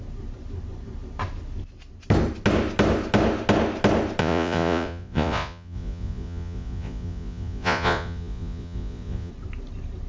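A quick run of about eight sharp knocks, roughly three a second, then a few more spaced knocks: mallet blows on a wooden dowel rammer, packing clay into a PVC rocket engine tube.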